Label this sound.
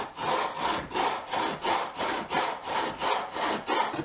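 bow saw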